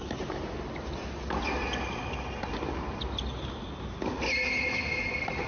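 Tennis ball struck by rackets and bouncing on a hard court during a rally: a serve, then sharp hits about a second apart. High squeaks of players' shoes on the court come in between, the longest about two-thirds of the way through.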